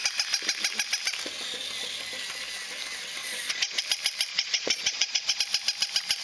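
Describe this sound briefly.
Battery-powered plush walking toy dog's small motor and gears running.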